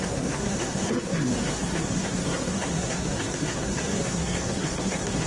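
Vertical steam engine of the steam launch Consuta running, its moving parts ticking in a steady rhythm of about four beats a second over a constant hiss and low hum. A brief squeak a little over half a second in.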